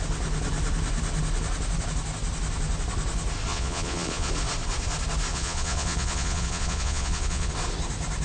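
Colored pencil scratching faintly on paper in rapid back-and-forth shading strokes.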